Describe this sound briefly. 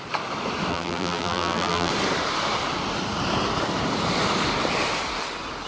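Gulf surf washing in and out on the beach, swelling and fading, with wind buffeting the phone's microphone.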